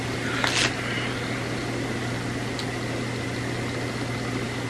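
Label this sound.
room hum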